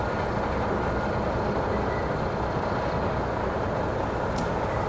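Heavy semi-truck diesel engines running steadily at close range, an even low rumble with no revving. A single short, sharp click about four and a half seconds in.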